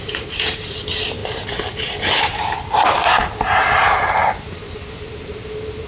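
Kitchen knife cutting through a whole orange in a series of short strokes, then a sharp knock about two and a half seconds in as the blade reaches the plastic cutting board, followed by about a second of softer scraping.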